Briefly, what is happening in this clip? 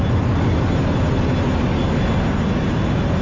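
Ship's engine-room machinery running: the marine diesel generator sets give a loud, unbroken drone with a low hum and a thin steady whine above it, filling the enclosed engine room.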